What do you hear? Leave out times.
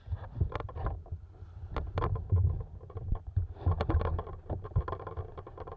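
Small waves washing up over a beach of broken shells and pebbles, coming in irregular surges with many sharp crackling clicks and a low rumble underneath.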